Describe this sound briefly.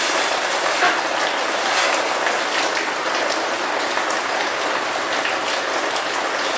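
Steady rain falling: a dense, even hiss of many drops at a constant level.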